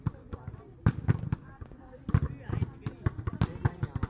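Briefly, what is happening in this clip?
Volleyballs being hit and bouncing on the ground.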